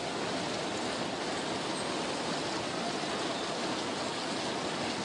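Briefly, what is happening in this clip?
Steady rushing, hissing noise of a foundry casting floor while molten steel fills a large ring-shaped sand mould for a slag pot casting.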